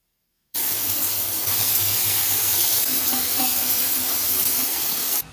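Water running steadily, starting abruptly about half a second in and cutting off sharply near the end.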